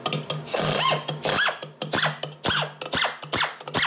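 Pneumatic air ratchet run in short bursts, about two a second, each whirring up and back down in pitch, with one longer burst about a second in, as it backs out the pump bolts on a GM 6L80 transmission.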